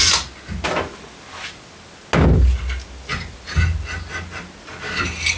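A cordless drill set down hard on a wooden workbench top, giving one loud thunk about two seconds in, followed by several lighter knocks and clunks.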